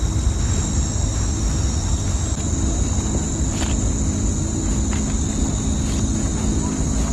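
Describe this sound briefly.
Insects chirring steadily in a high-pitched chorus of two continuous tones, typical of late-summer crickets and katydids, over a low rumble and a few faint ticks.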